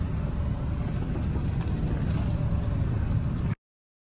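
Car engine and road rumble heard from inside the cabin, a steady low drone that cuts off abruptly near the end.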